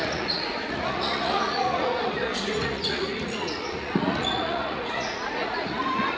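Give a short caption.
A basketball dribbled on a hardwood gym floor during play, its bounces heard over the chatter of a crowd in a large gymnasium.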